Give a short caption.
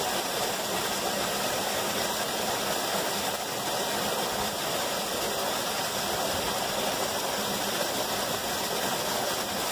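Small canyon waterfall, down to a single thin stream, splashing into a rock-walled pool.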